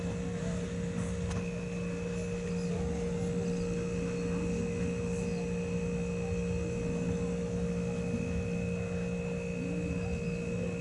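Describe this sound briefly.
Wansheng QD43H hermetic refrigerator compressor running with a steady, even hum and a faint high whine. It starts and runs normally, showing the compressor is sound.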